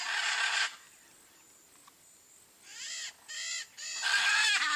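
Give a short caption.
Blue-and-yellow macaw squawking.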